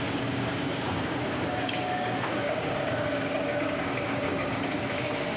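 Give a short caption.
Hot-rolling mill running: electric-motor-driven roll stands pass a red-hot steel bar through the rolls and along the steel guide trough.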